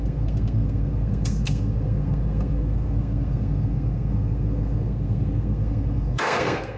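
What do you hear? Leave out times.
Kimber Micro 9 9mm micro pistol firing in an indoor range.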